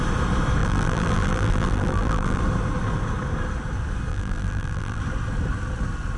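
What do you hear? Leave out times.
Yamaha MT-07's 689 cc parallel-twin engine running while riding, picking up speed from about 30 to nearly 60 km/h, with a heavy rush of wind and road noise.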